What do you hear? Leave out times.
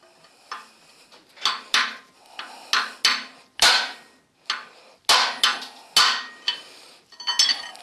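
Hammer blows on a steel bar driven against a seized piston in a Ford flathead V8 block.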